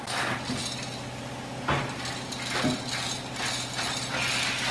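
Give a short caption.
Workshop machinery running with a steady hum, with scattered knocks, clinks and rattles of metal tools and parts being handled.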